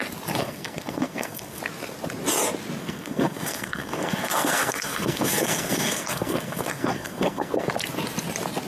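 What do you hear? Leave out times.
Close-miked eating of chocolate Oreo cake: repeated big bites and chewing, with scattered short clicks and crackles from the cake and crumbs.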